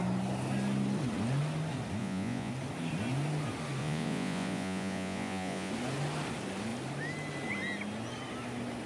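Jet ski engine running, its pitch rising and falling over and over as the craft heads out through the waves, over the steady wash of breaking surf.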